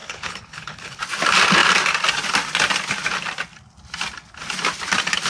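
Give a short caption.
Plastic trash bags full of empty aluminum cans being handled: rustling plastic and crinkling, clinking cans in separate bursts with short pauses.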